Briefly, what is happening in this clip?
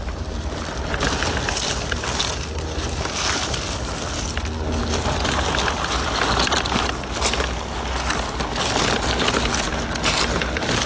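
Dry fallen leaves crunching and rustling under the tyres of an RC crawler truck and the footsteps of someone walking after it, many small crackles over a steady rustle.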